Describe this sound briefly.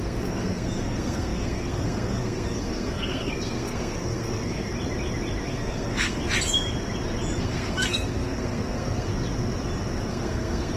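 Outdoor ambience: a steady high-pitched insect drone with short bird chirps scattered through it, several of them quick downward sweeps.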